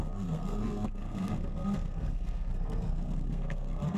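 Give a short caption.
Personal watercraft (jet ski) engine running hard and being throttled up and down.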